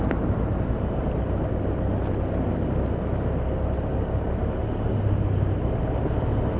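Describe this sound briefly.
Motorcycle running at road speed: a steady low engine and road rumble.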